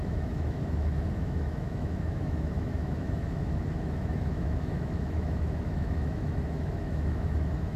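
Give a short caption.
A Scania L94UB bus's rear-mounted diesel engine idling steadily with the bus at a standstill, heard from inside the rear of the cabin, with a faint steady high tone above it.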